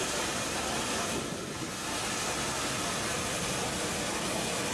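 Steam traction engines venting steam: a loud, steady hiss that dips briefly about one and a half seconds in.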